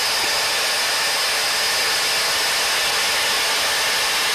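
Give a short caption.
CastoDyn oxy-acetylene powder flame-spray gun running: a loud, steady hiss of the flame and powder jet while it metal-sprays the hard top coat onto a turning WSK125 crankshaft journal.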